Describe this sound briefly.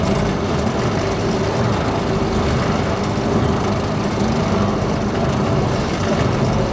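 Continuous biomass carbonization furnace for coconut shell running: a loud, steady machine drone with a low hum, unchanging and without knocks or pauses.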